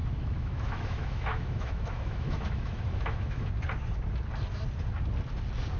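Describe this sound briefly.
Strong wind buffeting the microphone in a steady low rumble, over the rush and irregular splashes of a sailing yacht's bow wave along the hull.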